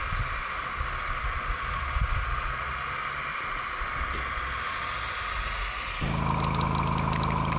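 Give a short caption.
RC model excavator's hydraulic pump whining steadily while its bucket scrapes and knocks in soil and gravel.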